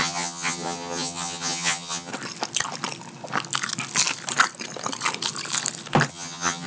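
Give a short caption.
Close-miked wet, sloppy chewing, biting and lip-smacking of sauce-coated fried chicken: a steady run of sticky clicks and smacks.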